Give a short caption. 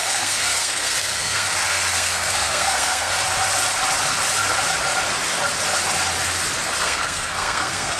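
Orange juice poured into hot oil and sugar in a cast-iron pot, sizzling and bubbling hard. The sizzle starts suddenly as the juice hits the pan and holds steady as the sauce is stirred with a wooden spoon.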